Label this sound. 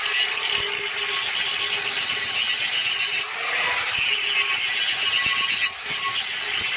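angle grinder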